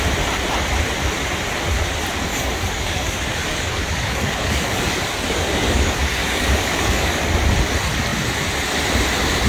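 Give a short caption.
Small waves breaking and washing up on a sandy beach, a steady surf wash, with wind buffeting the microphone.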